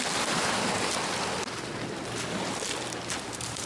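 Small waves washing onto a pebble beach, a steady rushing hiss that eases about one and a half seconds in, with a few sharp clicks of pebbles near the end.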